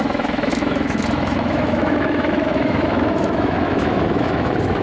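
Mil Mi-24V Hind E attack helicopter in flight, banking through display manoeuvres: the fast, steady chop of its five-bladed main rotor over the running of its twin turboshaft engines, loud and unbroken.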